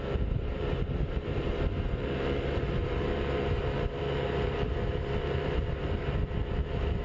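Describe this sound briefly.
Evinrude outboard motor running steadily at towing speed, with water rushing and spraying in the wake close behind the boat.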